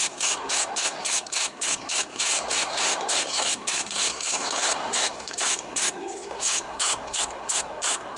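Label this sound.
spray can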